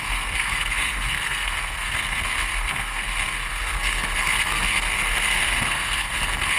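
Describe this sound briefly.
Steady wind and road noise from a car driving at highway speed, with wind rumbling on the microphone.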